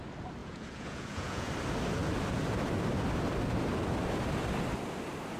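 Surf breaking and washing up a sandy beach, with wind rumbling on the microphone.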